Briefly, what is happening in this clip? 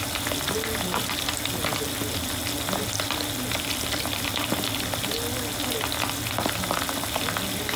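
Karaage chicken pieces deep-frying in oil in a small aluminium mess tin: a steady sizzle with frequent small crackles and pops.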